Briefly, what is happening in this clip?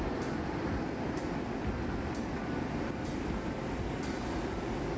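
Steady, loud rumbling noise of surf and wind on the phone's microphone.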